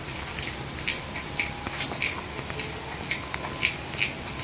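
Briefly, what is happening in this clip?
Toy poodle eating from its bowl: faint, irregular clicks and crunches of chewing.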